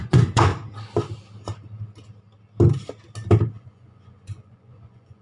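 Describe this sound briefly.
Cleaver chopping into a hard raw kudzu root on a cutting board: clusters of sharp knocks as the blade strikes through to the board.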